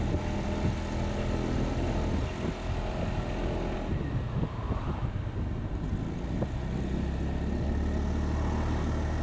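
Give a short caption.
Piaggio Beverly 300 scooter's single-cylinder four-stroke engine running on the move, its pitch rising and falling with speed, under a heavy low rumble of wind on the microphone.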